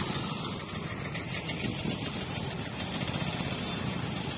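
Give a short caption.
Busy road traffic, mostly motorcycles and scooters with some cars, running past in a steady low rumble, with a steady high hiss over it and a few short high tones now and then.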